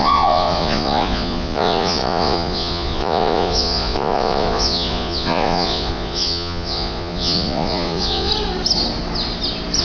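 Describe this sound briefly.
Several dogs barking and yipping over and over.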